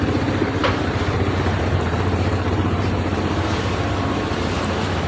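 An engine running steadily with a low, even hum, and one short click about a second in.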